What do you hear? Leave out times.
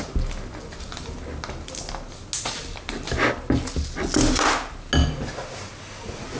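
A spoon stirring slime in a glass bowl, clinking and scraping against the glass in short, irregular bursts, with a small plastic bag crinkling.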